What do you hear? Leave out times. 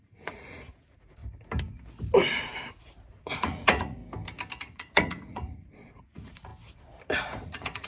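Hand tools clanking and knocking on a car's front brake caliper: a socket ratchet and a long breaker bar being picked up and fitted onto the caliper bolts. The thunks and clatters come irregularly, with quiet gaps between.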